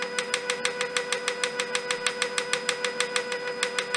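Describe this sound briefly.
Moulinex Cuisine Companion food processor running at speed 7, whisking egg whites.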